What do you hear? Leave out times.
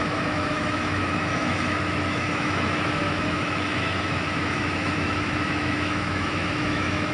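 Heavy construction machinery running: a steady diesel drone throughout.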